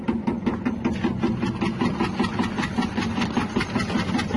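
Electric cassava slicing machine running, its 180-watt motor humming steadily while the spinning blade cuts a cassava root fed down the tube, with a rapid, even ticking from the cuts.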